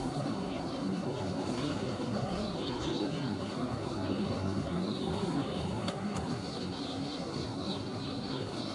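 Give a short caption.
Small birds chirping.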